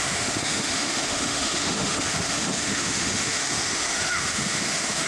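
Outboard motor of a small planing motorboat running steadily at speed, heard as a distant drone over the hiss of the water. Near the end a brief, louder high call cuts in.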